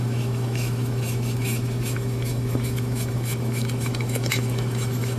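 Phillips screwdriver turning a small retaining screw in a brass padlock body, a Schlage Kryptonite KS43, to free the core: faint scratchy ticks, with one sharper click about four and a half seconds in. A steady low hum runs underneath.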